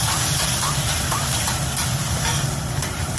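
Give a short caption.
Wagyu beef and bean sprouts sizzling on a hot steel teppanyaki griddle, steady throughout, with scattered sharp clicks and scrapes of metal spatula, knife and fork on the griddle plate.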